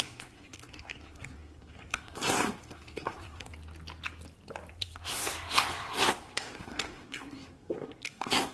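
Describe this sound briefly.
Close-up eating sounds: wet chewing of spoonfuls of rice and braised pork knuckle, with a wooden spoon knocking and scraping in a metal bowl.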